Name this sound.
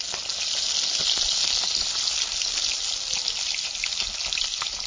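frying fish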